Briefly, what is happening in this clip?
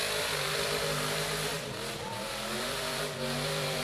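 Rock bouncer buggy's engine revving hard at full throttle on a steep rock hill climb.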